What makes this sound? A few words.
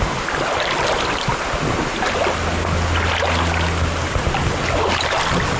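wading splashes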